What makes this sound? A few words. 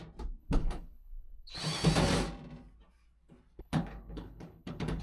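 cordless drill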